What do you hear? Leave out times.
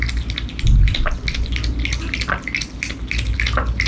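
A cat eating from a ceramic bowl: a dense, irregular run of small clicking and smacking chewing and licking sounds, with a steady low hum underneath.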